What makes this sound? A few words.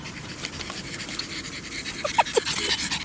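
dog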